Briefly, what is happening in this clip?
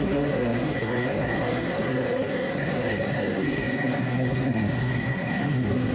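A vehicle engine running steadily.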